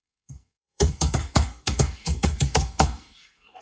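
Typing on a computer keyboard: one key tap about half a second in, then a quick run of a dozen or so keystrokes as a filename is typed.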